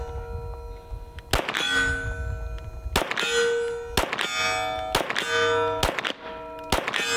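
A semi-automatic pistol firing about eight shots at a steady pace of roughly one a second. Each shot is followed by the ringing clang of a steel target being hit, which fades before the next shot.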